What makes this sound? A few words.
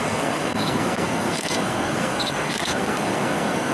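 camera shutter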